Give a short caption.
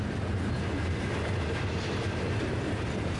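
Union Pacific double-stack intermodal train's container-laden well cars rolling past.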